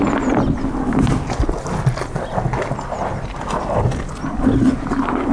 Punnetts Town, UK - Lizzie and Betty (cows) eating from bucket
Early morning feed for two cows (Lizzie and Betty) in farm building bottom yard. Concentrating on the mother Lizzie with Betty eating from another bowl. Good squeaks from tongue trying to get the very last food! Tascam DR-05 internal microphones.